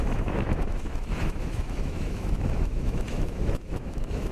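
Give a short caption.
Wind buffeting a tiny keychain-camera microphone: a loud, unsteady low rumble that covers everything else.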